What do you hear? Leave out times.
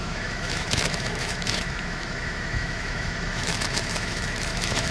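Steady background hum with a faint, thin high whine held throughout, broken by a few short clicks and rustles.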